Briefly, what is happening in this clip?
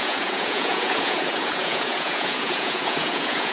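Water pouring and splashing from an indoor pool's fountain features and waterslide: a steady, loud rush of water.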